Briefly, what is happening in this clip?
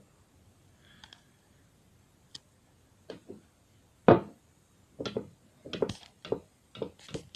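Large acacia-wood pipe bowl and its long stem being handled and set down on a tabletop: scattered knocks and clicks with short rustles.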